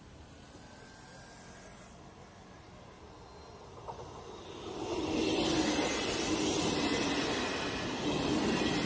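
Italian regional electric train passing close by, its wheels running on the rails. It is faint at first, then loud and steady from about four and a half seconds in as the carriages go past.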